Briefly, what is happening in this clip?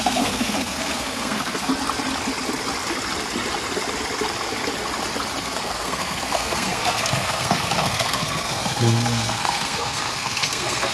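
A small stream running over rocks, a steady rush of water, with a couple of brief sharp knocks.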